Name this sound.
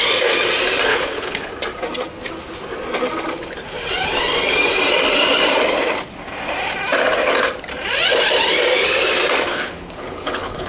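toy car motor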